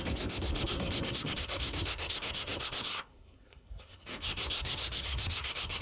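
Sandpaper rubbed back and forth by hand over the rusty steel rear quarter panel of a Ford Cortina Mk4 estate, in quick strokes of about six a second. It pauses for about a second midway, then resumes. The rust is being sanded back towards clean metal.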